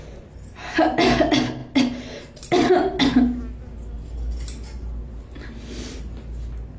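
A woman coughing in two short fits, about one and two and a half seconds in, each made of a few quick coughs.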